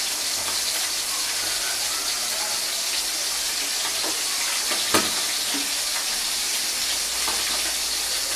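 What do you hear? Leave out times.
Pieces of gar fish deep-frying in a pan of oil: a steady sizzle.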